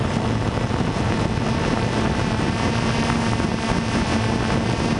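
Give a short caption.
DJI Phantom 2 quadcopter's electric motors and propellers.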